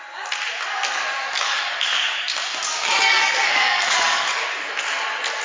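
Volleyball players' voices calling and scattered taps and thuds of a ball bouncing and hands clapping, with the echo of a sports hall. Near the end the referee's whistle blows one short steady note, the signal to serve.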